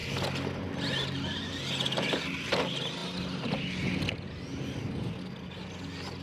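Radio-controlled monster trucks racing on a dirt track: a high motor whine that rises and falls, with several sharp knocks, over a steady low hum.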